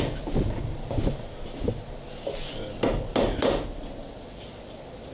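Magnetic upholstery tack hammer tapping tacks part-way into the wooden seat rail of a chair frame. Three quick taps at the start, a few lighter ones, then three more taps about halfway through.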